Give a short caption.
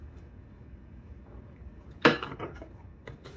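Scattered clicks and knocks of hand tools and screws being worked against a snowmobile's plastic body panel. A few knocks stand out louder.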